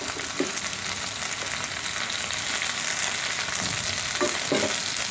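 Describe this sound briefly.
Mutton chops shallow-frying in oil in a flat pan on a low flame: a steady sizzle, with a few sharp clicks and scrapes from a metal spatula against the pan.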